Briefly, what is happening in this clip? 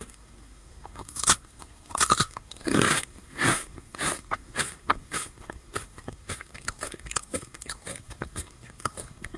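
Close-miked crunching and chewing of crisp square potato and sweet potato chips in the mouth.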